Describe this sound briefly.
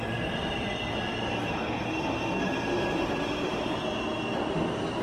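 Budd R32 subway train pulling out of an underground station and running past the platform, with a steady rumble of wheels on rail and a high, steady squeal over it.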